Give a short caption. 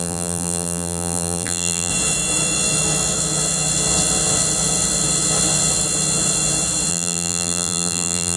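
Small ultrasonic cleaner running with a small pump circulating its water: a steady electric buzz and hum.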